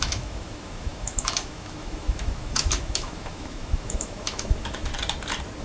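Computer keyboard keys pressed in short, scattered clusters of a few clicks each, faint.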